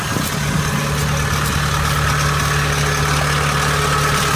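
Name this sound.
combine harvester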